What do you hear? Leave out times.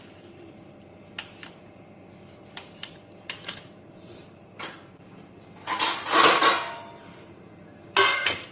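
A kitchen knife clicks sharply against the countertop several times as a tomato is cut.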